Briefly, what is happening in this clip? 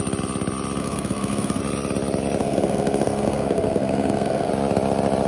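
Echo CS-305 chainsaw's two-stroke engine running after its cracked purge pump bulb has been replaced.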